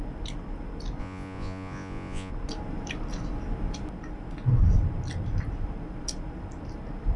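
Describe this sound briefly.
Close-up open-mouthed chewing of Big League Chew bubble gum: many small wet clicks and smacks over the steady low rumble of a moving vehicle.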